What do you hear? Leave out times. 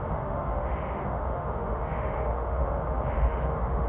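Crows cawing, short calls repeated in runs of several at a time, over a steady low rumble.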